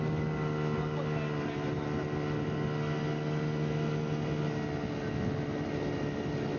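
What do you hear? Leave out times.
Small outboard motor on an inflatable boat running steadily under way, a constant engine note.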